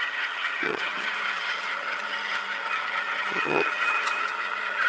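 Steady engine-like running hum from sound-equipped model diesel locomotives on a model railway layout, with two soft low thumps, about a second in and near four seconds.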